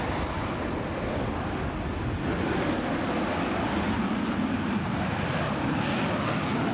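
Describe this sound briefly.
F-4F Phantom II jet engines (twin J79 turbojets) at takeoff power with afterburner.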